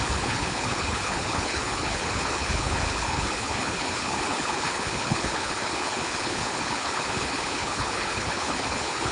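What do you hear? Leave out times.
Water falling over the spillway notch of a concrete sabo dam and running down a rocky stream bed: a steady rushing.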